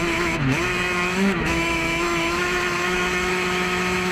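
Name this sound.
engine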